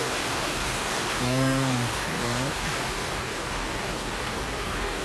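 A car driving slowly through deep street floodwater: a steady rush and slosh of water churned up alongside the car, over a low steady hum from the car. A brief murmur from someone in the car comes about one and a half seconds in.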